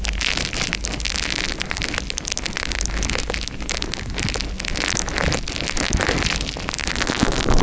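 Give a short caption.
Sponge squeezed and rubbed close to the microphone.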